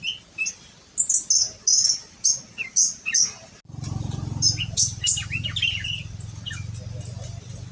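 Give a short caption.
Small birds chirping and trilling in short, repeated high calls.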